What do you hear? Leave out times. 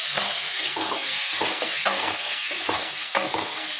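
Vegetables sautéing in hot oil in a pan with the freshly added chilli powder, turmeric and salt.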